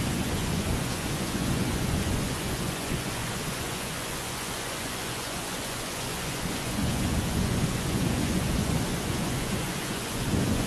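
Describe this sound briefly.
Steady heavy rain hiss with rolling thunder rumbling underneath.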